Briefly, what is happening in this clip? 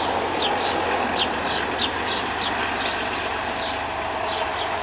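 Metre-gauge train running as it draws away, its noise slowly fading.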